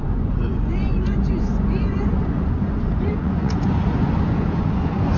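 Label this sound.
car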